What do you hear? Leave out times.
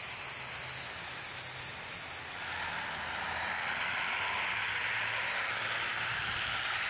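ATR 72-600 turboprop airliner taxiing with both Pratt & Whitney PW127 engines running and its propellers turning, a steady engine hum with a high whine.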